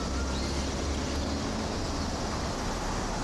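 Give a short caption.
Outdoor ambience.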